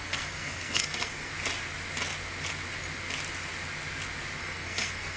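Room tone through a desk microphone: a steady faint hiss with a low electrical hum, broken by a few soft clicks.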